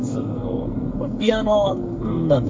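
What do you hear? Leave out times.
Voices inside a moving car, over a steady low rumble of road and engine noise.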